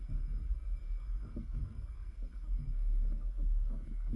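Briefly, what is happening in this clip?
Gusting low rumble of wind on the microphone, mixed with choppy water slapping against a plastic kayak hull.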